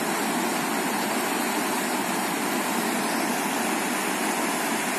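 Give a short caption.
Orkhon River rapids: whitewater rushing over and around rocks in a steady, even rush of water.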